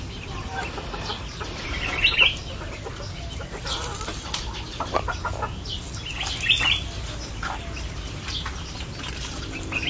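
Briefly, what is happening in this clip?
A backyard hen and her chick calling.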